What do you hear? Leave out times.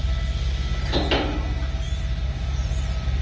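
Heavy diesel lorry engine running with a steady low rumble.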